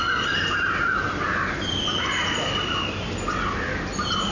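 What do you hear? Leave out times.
Birds calling outdoors.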